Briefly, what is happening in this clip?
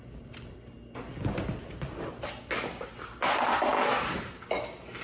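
Beagle puppy barking and yipping in several short bursts, with quieter stretches between them.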